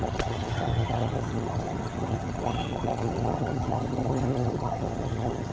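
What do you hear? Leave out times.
Aquarium water pouring and bubbling steadily, over a steady low hum.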